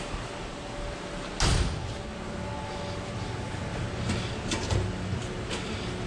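A single loud bang about one and a half seconds in, then a few lighter clicks, over a steady low hum.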